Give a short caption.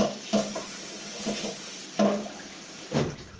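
Kitchen tap running into a sink while dishes are washed, with many sharp clinks and knocks of crockery and pans. The first part holds only scattered knocks.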